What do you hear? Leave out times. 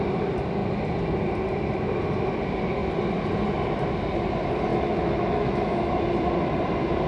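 Alstom Metropolis C751C metro train heard from inside the car as it runs through a tunnel: a steady rumble of wheels on rail with a few faint steady tones over it.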